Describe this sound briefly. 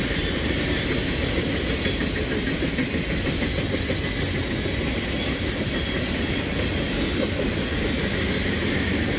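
Union Pacific manifest freight train's cars (tank cars, covered hoppers and boxcars) rolling past: steady, even noise of steel wheels running on the rails.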